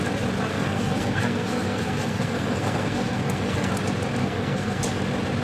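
Steady low mechanical hum, even in level throughout, with faint scattered ticks.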